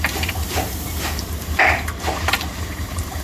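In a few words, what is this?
cookware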